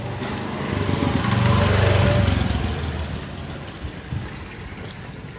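Small motor scooter's engine running as it rides past close by in a narrow alley, growing louder, passing about one and a half seconds in, then fading away.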